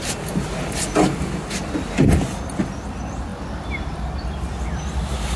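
Footsteps thudding on a wooden deck as someone walks, the heaviest thud about two seconds in, then quieter with a few faint bird chirps.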